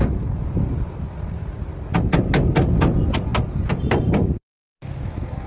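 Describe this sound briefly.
Steady low wind rumble on the microphone.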